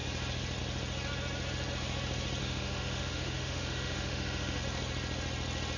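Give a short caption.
Engine-driven circular sawmill running.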